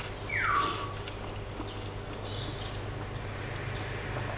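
A short slurp of noodles, falling in pitch, about half a second in, then quiet eating over a steady low hum.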